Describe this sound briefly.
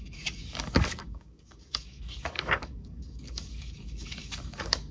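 Paper pages of an old school textbook being turned by hand: a series of short paper rustles and swishes.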